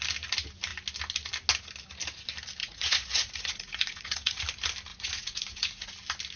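Crinkling and tearing of a Donruss Soccer trading-card pack's wrapper as it is opened and the cards are pulled out and handled, in irregular sharp crackles.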